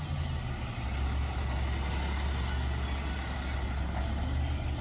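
Rear-loader garbage truck's engine running as the truck drives slowly past, a steady low drone.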